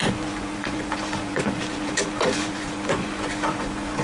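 Scattered small plastic clicks, about eight over the few seconds and the loudest just after the start, as fingers press the button panel of a BC20 Bluetooth upgrade board in a Bose SoundDock down into place and work its buttons through their holes. A faint steady hum lies underneath.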